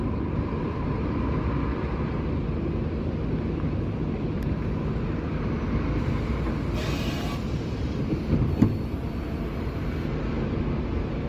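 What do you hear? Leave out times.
Cabin noise inside a Scania city bus on the move: a steady low rumble of engine and rolling noise.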